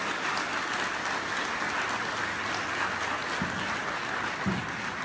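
Audience applauding steadily after a talk ends.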